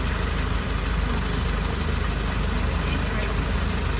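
Steady outdoor background rumble, even in level, with a fast flutter low in the bass.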